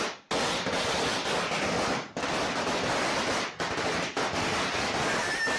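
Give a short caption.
A long string of firecrackers going off in a rapid, continuous crackle, with a few brief breaks.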